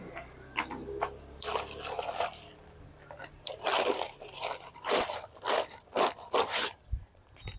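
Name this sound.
tent fabric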